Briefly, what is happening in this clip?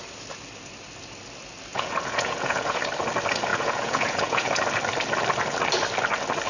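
Dark soy-based liquid bubbling and simmering in an aluminium pot, with a wooden spoon stirring through green chili peppers and garlic cloves.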